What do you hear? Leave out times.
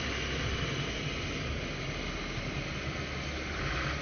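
Diesel engines of front wheel loaders running steadily while the loaders clear snow, a continuous low rumble.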